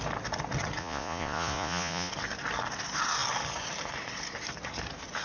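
Thickening cherry filling, cherries and juice with cornstarch, bubbling and popping in a stainless steel pot as a silicone spatula stirs it: many small irregular pops and clicks, with a brief louder hiss a little after halfway. The changed, thicker bubbling is the sign that the cornstarch has begun to set the filling.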